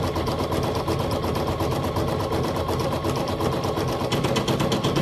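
Brother Innov-is NS1250E embroidery machine running steadily, its needle making rapid, even stitches as it sews the outline that tacks a fabric piece down in the hoop.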